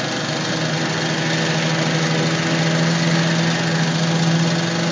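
Kenworth logging truck's diesel engine running steadily at a constant speed, driving its self-loading hydraulic crane: an even, unbroken hum.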